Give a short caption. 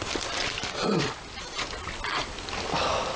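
Boots squelching and sucking in deep, sinking mud with irregular footsteps, along with a few short grunts and breaths of effort.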